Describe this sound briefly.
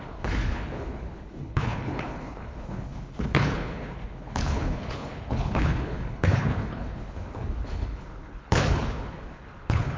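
Futnet ball being kicked and bouncing on a wooden sports-hall floor during a rally.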